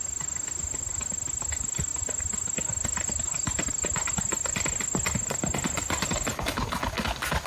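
Hooves of a single-footing stallion striking a gravel road in a fast, even four-beat gait, the hoofbeats growing louder as the horse comes closer.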